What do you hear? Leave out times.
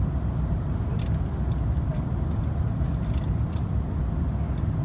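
Steady low rumble inside the cabin of an Airbus A350-900 descending on approach with flaps extended: engine and airflow noise heard through the fuselage, with a few faint ticks.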